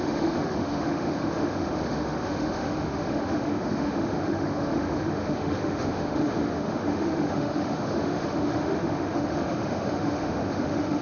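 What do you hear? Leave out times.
Passenger ship's engines droning steadily as the ship sails away, a constant low hum over an even rumble.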